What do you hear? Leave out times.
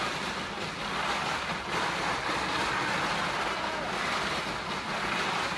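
Mountain bike rattling and clattering over a rough dirt trail, with tyre noise and wind rushing past.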